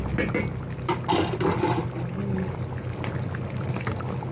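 A few sharp clinks of a utensil against a stainless steel pot, then a short burst of liquid sloshing as a thick chicken and vegetable stew is stirred and turned.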